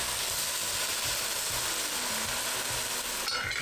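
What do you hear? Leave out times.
Sherry poured into a hot enamelled pot of sautéed onion, carrot, celery and tomato paste, sizzling hard as it deglazes the pan.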